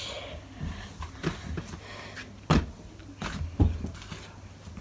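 Hands kneading and pressing slime against a tabletop: faint soft squishes, with a few short knocks in the second half.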